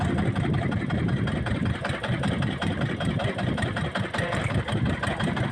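Engine of a small outrigger fishing boat running steadily.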